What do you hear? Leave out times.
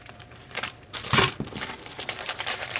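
Clear plastic wrapping on a pack of comic books crinkling and tearing as it is cut open with scissors and pulled off by hand, in uneven crackles.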